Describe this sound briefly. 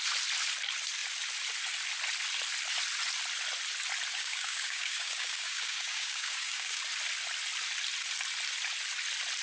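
Shallow stream running steadily over stones, with irregular small splashes and drips from a person wading and working with his hands in the water.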